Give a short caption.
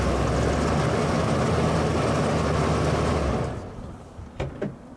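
Jeep Liberty SUV engine idling steadily.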